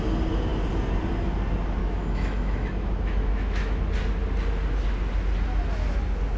Vaise, Lyon 9e arrondissement .Un passage près d'une gare, une énorme ventilation, des bus...